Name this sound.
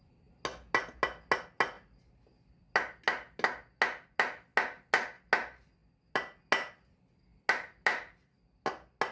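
hammering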